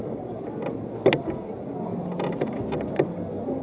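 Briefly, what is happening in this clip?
A procession crowd moving on foot through a narrow street: steady shuffling and background noise broken by scattered sharp clicks and knocks.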